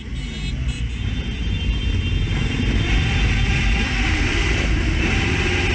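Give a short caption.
A large pack of motorcycles riding together, including the camera bike's Honda CB600F Hornet inline-four, engines revving and rising and falling in pitch over heavy wind rumble on the bike-mounted action camera.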